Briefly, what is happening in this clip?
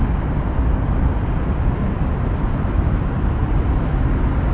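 Steady city street noise, mostly a low traffic rumble, with a few faint brief higher sounds along the way.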